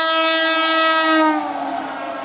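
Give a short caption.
WAP-7 electric locomotive's horn sounding one long blast that drops slightly in pitch as it ends.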